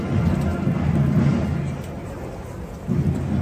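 Wind buffeting a phone microphone: a heavy low rumble in two gusts, the first easing off about halfway through and the second building again near the end.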